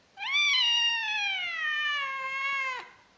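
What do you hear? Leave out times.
Cats yowling: long, wavering, drawn-out caterwauls, with two cats squaring off. Several calls slide downward in pitch.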